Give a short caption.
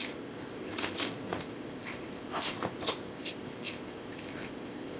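Cooked snow crab legs being cracked and pulled apart by hand: scattered sharp cracks and clicks of the shell.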